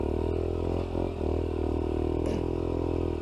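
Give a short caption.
Off-road motorcycle engine being ridden hard on a dirt trail, its revs rising and falling continually with throttle and gear changes. Occasional knocks and rattles come from the bike over rough ground.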